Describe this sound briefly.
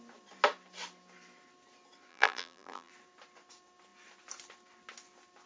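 Glued-up wooden 2x4 leg blanks being set down and shifted on a plywood shop table.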